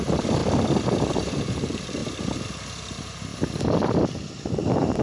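Eicher tractor's diesel engine running as it puddles a flooded paddy field on cage wheels, heard as an uneven, rumbling drone that swells about three and a half seconds in.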